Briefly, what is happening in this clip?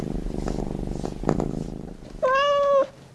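A domestic cat purring faintly.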